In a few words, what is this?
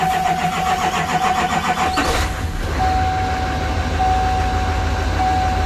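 diesel engine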